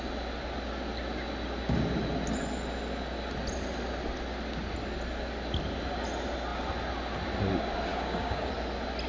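Indoor basketball gym ambience: a steady hall noise with scattered faint crowd and player voices, and a few brief high squeaks of sneakers on the hardwood court.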